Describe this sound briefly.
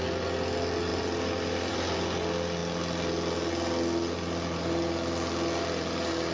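A Landini 9880 tractor's diesel engine running hard at high revs under full load as it drags a tractor-pulling sled.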